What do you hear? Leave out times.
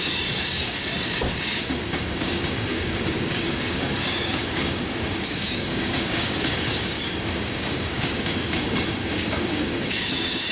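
BNSF coal train's hopper cars rolling past: a steady rumble of steel wheels on rail with clickety-clack over the joints.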